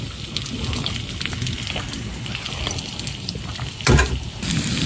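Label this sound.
frying food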